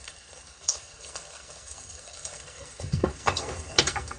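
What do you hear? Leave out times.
Kitchen dishes, pans and utensils clattering as they are handled, in short irregular bursts with quieter stretches between.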